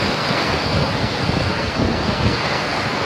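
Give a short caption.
Reservoir water rushing with great force through an open sluice gate into a canal: a steady rush of churning, turbulent water.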